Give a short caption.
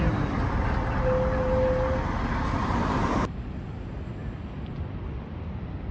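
Road traffic: motor vehicle engines running with a steady low hum and road noise.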